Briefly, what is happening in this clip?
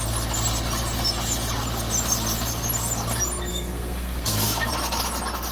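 Komatsu D20P crawler bulldozer's diesel engine running steadily, with squealing and clatter from its steel tracks.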